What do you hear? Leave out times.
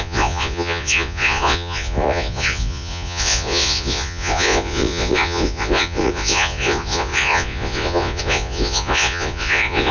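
Chewing and crunching on pizza crust: repeated crisp crunches of the crust being bitten and chewed, close to the microphone.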